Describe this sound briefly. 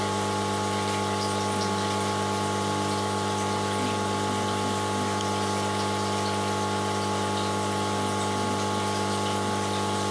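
Aquarium pump humming steadily, over a light wash of moving water.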